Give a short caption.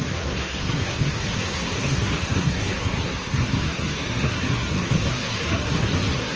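Rough sea surf breaking against a rock seawall, with wind buffeting the microphone in irregular low rumbles.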